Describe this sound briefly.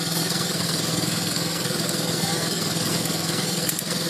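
A small engine running steadily at a constant pitch, with a few faint clicks on top.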